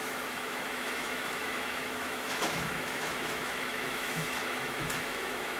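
Steady hiss with a low, even hum, broken by a couple of faint clicks.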